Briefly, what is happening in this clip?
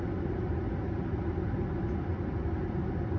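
Steady cabin noise of an Airbus A321neo climbing after takeoff: its Pratt & Whitney geared turbofan engines running at climb power, with airflow over the fuselage, heard from inside the cabin over the wing. An even, low-heavy drone with a few faint steady tones above it.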